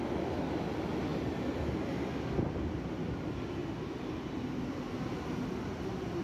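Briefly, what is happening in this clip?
Berlin U-Bahn train pulling into an underground station: its rumble grows steadily louder as it approaches, with a few clicks of the wheels over the track.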